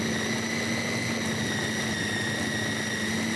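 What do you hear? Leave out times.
Electric food chopper with a stainless steel motor head on a plastic bowl, pulsed: a brief blip.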